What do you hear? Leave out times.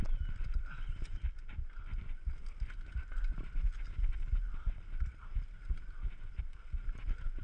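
Mountain bike rattling down a rough dirt singletrack: tyres over dirt and roots with a dense low rumble and many sharp knocks and clatters from the bike.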